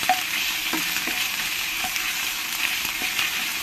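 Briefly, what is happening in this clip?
Tempering spices sizzling in hot oil in a nonstick kadai: ginger paste, cumin, dried red chillies and bay leaves frying with a steady hiss. A spatula stirs them, scraping and ticking against the pan.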